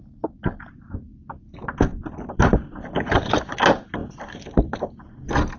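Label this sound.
door latch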